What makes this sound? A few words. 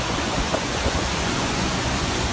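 storm wind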